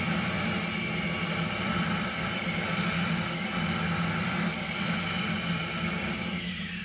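Hand-held gas torch with a long wand blasting its flame into lump charcoal to light it: a loud, steady roar with a few sharp crackles from the sparking charcoal. The flame is shut off just before the end and the roar dies away.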